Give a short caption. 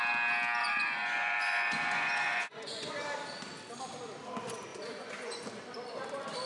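Basketball game in an echoing gym: voices calling out over a ball bouncing on the hardwood court, with short knocks throughout.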